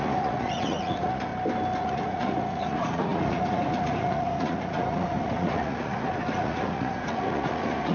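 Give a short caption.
Hydraulic firewood processor running: engine and hydraulics hum steadily.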